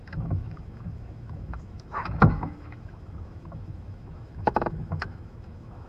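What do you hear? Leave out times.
Scattered knocks and clunks in a small aluminum fishing boat.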